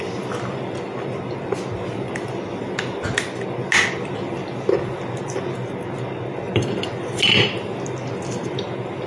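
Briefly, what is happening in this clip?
Pieces of roasted clay and slate stone clicking against a ribbed glass dish as they are picked through. It is a scattered run of sharp clicks.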